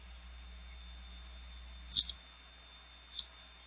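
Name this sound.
hand tools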